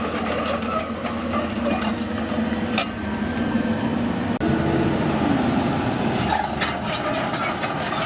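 Caterpillar 320D crawler excavator's diesel engine running steadily while its steel tracks clank and squeal as the machine travels, with frequent sharp metallic clicks and knocks.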